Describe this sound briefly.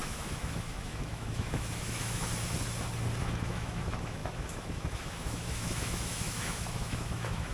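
Diesel locomotive running with a steady low engine hum that fades and comes back, under heavy wind rush on the microphone.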